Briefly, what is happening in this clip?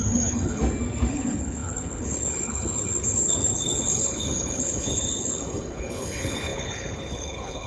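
JR West 381-series limited express electric train pulling into the platform and slowing, with high-pitched metallic squeals as it brakes over a low rumble.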